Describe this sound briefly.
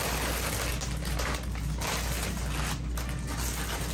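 Packaging rustling and crinkling with small crackles and clicks as clothes are pulled out of a shipping package.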